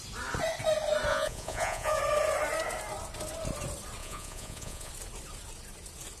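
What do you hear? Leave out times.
Japanese quail calling: a few short calls in quick succession.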